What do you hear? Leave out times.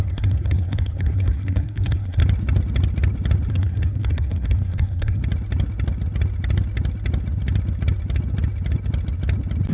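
Custom motorcycle engine.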